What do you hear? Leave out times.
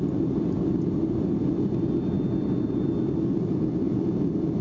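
Steady loud roar of a Boeing 757-300's jet engines and airflow heard inside the cabin as the airliner climbs out after takeoff.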